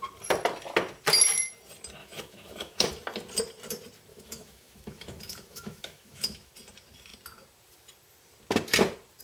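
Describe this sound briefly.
Irregular metal clinks and clanks of a valve spring compressor being worked on an aluminium motorcycle cylinder head and set down on a workbench, with valve springs and small parts rattling as a valve is taken apart.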